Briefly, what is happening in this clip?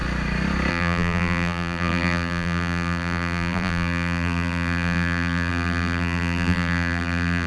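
Trail bike engine running while being ridden.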